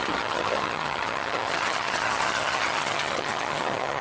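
A car drives past on a snowy road: its tyre noise swells through the middle and eases off near the end, over a low engine hum.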